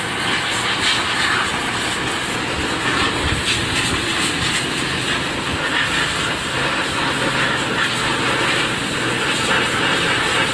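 Pressure washer spraying water onto a Honda XL 125 motorcycle engine: a steady, loud hiss and spatter of the jet hitting the engine and the concrete, with a faint motor hum underneath.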